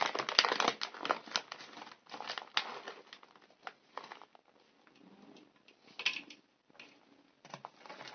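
Thin plastic bag of grated cheese crinkling and rustling as a hand dips in and sprinkles cheese, densest in the first few seconds, then in short scattered rustles.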